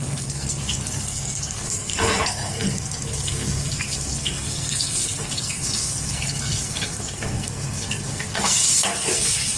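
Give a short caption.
Eggplant slices deep-frying in oil.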